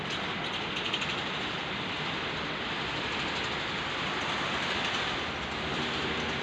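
Steady loud rumble of a container ship manoeuvring close alongside the quay, its engine and propeller wash churning the water.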